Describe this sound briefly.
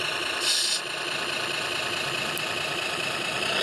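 Radio-controlled Liebherr mobile crane model running while its boom and hook are worked.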